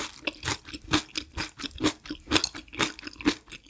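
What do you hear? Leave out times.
Close-miked chewing of food, a dense run of small wet clicks and crunches.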